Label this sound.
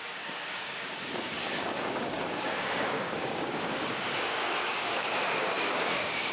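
jet airliner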